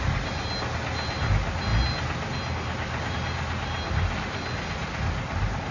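Ten-wheel dump truck's reversing alarm giving short, repeated high beeps over the low, steady running of its diesel engine as the truck backs up.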